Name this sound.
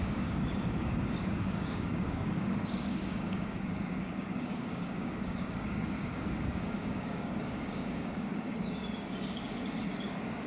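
diesel locomotive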